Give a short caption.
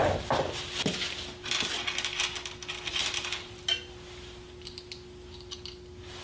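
Knocks and rubbing of wood against aluminium as a sacrificial fence board is handled and slid into place on bracket clamps, over a faint steady hum.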